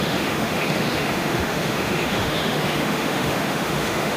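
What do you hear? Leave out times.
Steady rush of a swollen river in flood, its fast water running through submerged bushes, with small birds chirping briefly now and then over it.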